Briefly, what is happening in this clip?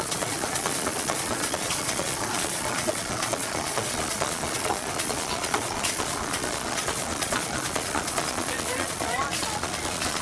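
Russell steam traction engine running: a steady hiss of steam and the rhythmic working of the engine.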